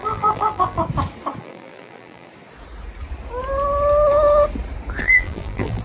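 Backyard hens clucking: a quick run of about half a dozen clucks, then one long drawn-out call about halfway through, and a short high squawk near the end, the loudest sound.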